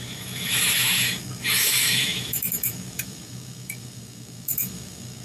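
Computer mouse clicking: a quick cluster of clicks, two single clicks, then a double click. Before the clicks come two short rushes of soft hiss.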